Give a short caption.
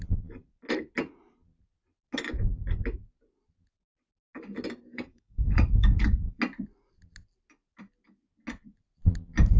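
Irregular clicks, taps and dull knocks of metal parts being handled as an aluminium sleeve is glued and pushed into a pulley bush, coming in several short bursts.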